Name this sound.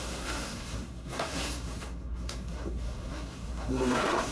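packaging wrap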